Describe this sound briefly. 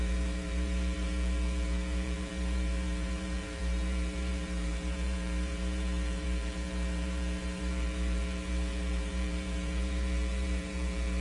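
Steady electrical mains hum on the audio feed, a low buzz with a stack of evenly spaced overtones that does not change.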